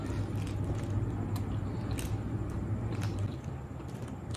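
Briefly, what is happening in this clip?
Close-miked chewing of a mouthful of shawarma wrap: soft wet squishing with scattered small clicks, over a steady low hum.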